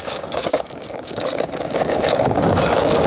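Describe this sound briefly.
Skateboard wheels rolling on pavement.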